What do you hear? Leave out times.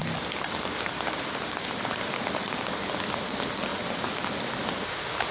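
Heavy rain falling onto floodwater, a steady hiss dotted with sharp drop ticks.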